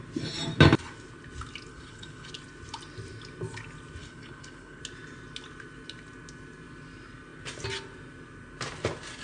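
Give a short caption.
Cookware clatter around a Staub enamelled cast-iron pot.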